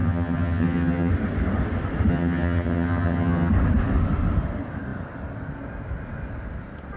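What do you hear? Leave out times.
Bombardier Flexity 2 tram passing close by on street track: a rumble that builds and fades.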